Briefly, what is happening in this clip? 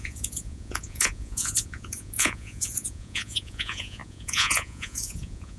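Glossy slime being pushed and peeled out of a silicone honeycomb ice-cube mould.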